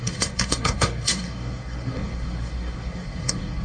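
Tarot cards being handled: a handful of sharp card snaps and clicks in the first second and a half, then fainter handling.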